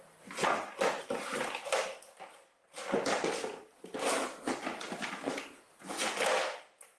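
Plastic toy dump truck clattering and scraping on a wooden floor as it is tipped over and set back on its wheels: about five noisy bursts with sharp knocks.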